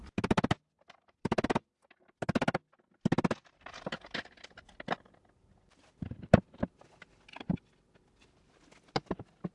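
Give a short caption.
A string of sharp knocks, clicks and scrapes from objects being handled, broken by short silences and sudden cuts.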